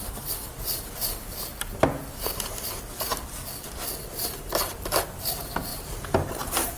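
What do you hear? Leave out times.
Small comb raking hair and debris out of the bristle brush of a Hurricane Spin Broom.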